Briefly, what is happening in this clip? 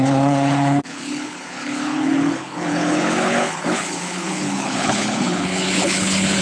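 Racing car engines revving hard through a cone slalom, the pitch climbing and dropping again and again with gear changes and braking for the turns.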